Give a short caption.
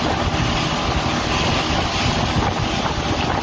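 Pontoon boat's outboard motor running under way.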